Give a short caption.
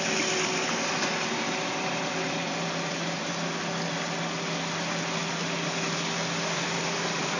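Water pouring in a steady sheet off the lip of a tipped fish-lift hopper into the trough below, over the steady hum of the lift's machinery.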